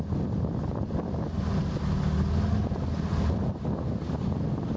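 Small river boat's motor running steadily under way, with wind rushing over the microphone.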